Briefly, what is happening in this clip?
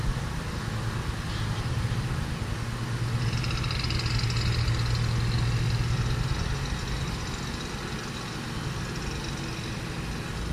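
Diesel engine of a Freightliner Columbia semi-truck running, its low note swelling and easing off several times.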